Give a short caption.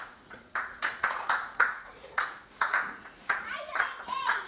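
Pigs at the metal bars of a pen.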